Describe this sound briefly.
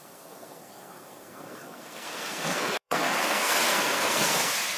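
Small sea waves breaking and washing up a sandy beach.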